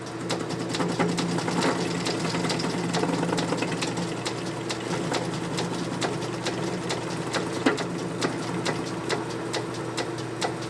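Metal lathe running under a hand-fed interrupted cut: the cutting tool strikes the part's flats and corners each revolution, giving a rapid, even rhythm of clicks over the lathe's steady hum.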